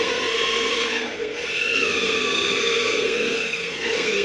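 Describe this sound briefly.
Electric drill boring or driving into a wooden frame in three long runs.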